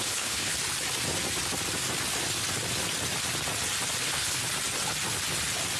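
Water splashing and churning in a plastic paddling pool as a golden retriever paws at it: a dense, steady spatter.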